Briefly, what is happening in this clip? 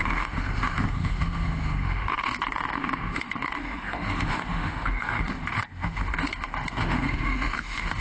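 Wind rushing and buffeting over the microphone of a camera mounted on a hang glider as it falls under its deployed reserve parachute.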